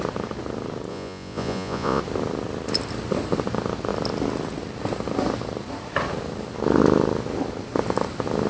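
Domestic cat purring faintly, pressed right against the microphone, with a few soft clicks.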